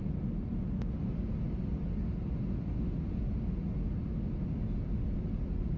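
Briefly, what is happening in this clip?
Steady low cabin rumble inside an Airbus A320 on the ground with its engines at idle, heavy in the bass and even in level.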